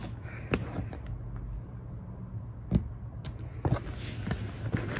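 Hands rummaging through small items in a leather handbag's pocket: faint rustling with a few light clicks and knocks, the sharpest about half a second in and about two and a half seconds in, then a run of small ticks near the end.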